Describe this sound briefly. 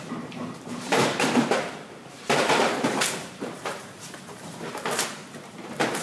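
CRT monitors being shifted and stacked on a pallet.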